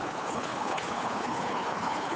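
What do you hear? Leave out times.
Steady, unbroken freeway traffic noise: a constant wash of tyres and engines from cars on the adjacent interstate.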